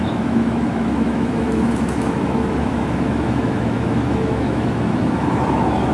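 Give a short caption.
Steady low diesel drone of a passing inland motor cargo vessel in a coupled convoy.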